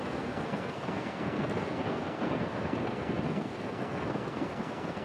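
Heavy surf breaking on a sandy beach: a loud, continuous wash of crashing waves with a deep rumble, and wind buffeting the microphone.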